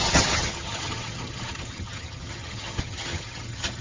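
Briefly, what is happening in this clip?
Thin plastic processing cap crinkling faintly in short, scattered rustles as gloved hands stretch it and pull it down over the head.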